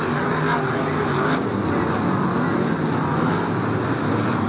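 Many Brisca F1 stock cars' V8 engines running together as the pack races past, a loud, steady, unbroken din.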